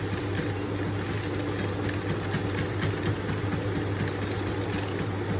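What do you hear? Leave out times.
Desktop PC running just after power-on, its cooling fans and power supply giving a steady hum, with light clicks of the F12 key being pressed over and over to bring up the boot menu.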